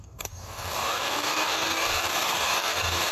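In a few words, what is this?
heat gun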